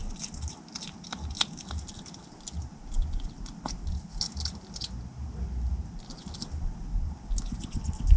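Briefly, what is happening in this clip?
A hedgehog crunching and chewing food, a quick irregular run of small sharp crunches.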